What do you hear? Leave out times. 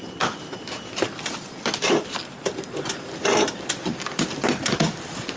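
A knife slitting the packing tape and cardboard of a large shipping box.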